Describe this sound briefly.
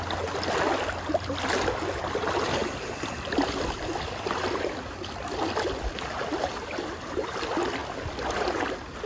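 Floodwater running out of an overflowing lake.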